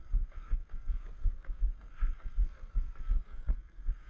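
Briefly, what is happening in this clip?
A running person's footfalls.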